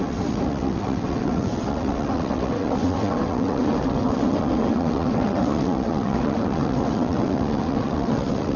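Steady low rumbling noise, with faint hissy scuffs a little more than once a second.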